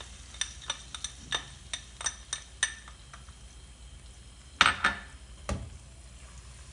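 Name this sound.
frying pan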